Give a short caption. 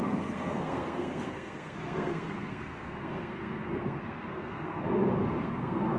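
Jet engine noise from a Southwest Airlines Boeing 737's two turbofans as it climbs overhead.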